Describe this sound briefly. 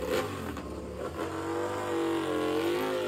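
Aprilia MotoGP bike's V4 engine running at idle.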